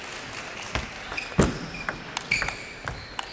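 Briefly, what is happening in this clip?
Table tennis rally.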